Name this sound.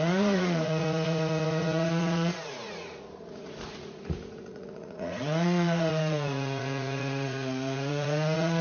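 chainsaw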